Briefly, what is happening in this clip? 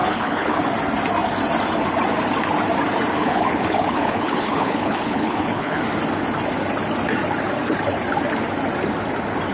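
Swimming pool water trickling steadily, with two short knocks late on.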